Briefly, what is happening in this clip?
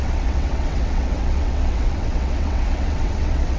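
Steady, loud drone of the heavy pump engine unloading a sand barge, with water and sand slurry rushing through hoses and pipe.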